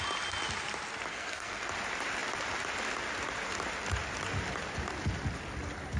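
Concert hall audience applauding, a dense patter of many hands clapping, with a few low thuds in the second half.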